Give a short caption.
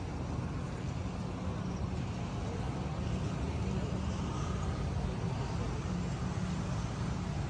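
Steady street noise of a busy market road: a low traffic rumble with indistinct voices of people around.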